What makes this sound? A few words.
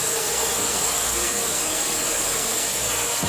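river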